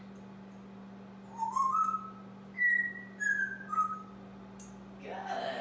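African grey parrot whistling a run of clear notes: two short rising glides, then three notes stepping down in pitch. Near the end comes a short harsh, raspy sound.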